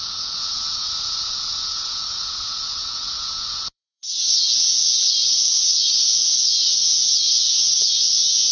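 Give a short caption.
Cicadas singing in the trees in a loud, steady, high-pitched drone.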